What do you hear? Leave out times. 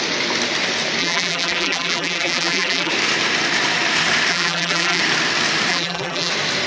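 N-gauge model trains running on a layout: a steady rushing rattle of small wheels on the track, with a faint low motor hum now and then.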